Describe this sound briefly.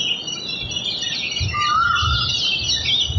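Dawn chorus of many small birds chirping and trilling over one another without a break.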